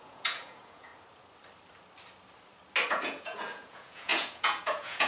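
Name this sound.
bandsaw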